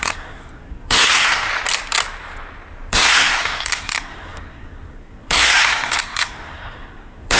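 Blaser R93 straight-pull .22 rifle fired four times, about two seconds apart. After each shot the bolt is pulled back and pushed forward with two quick metallic clicks, ejecting the case and chambering the next round.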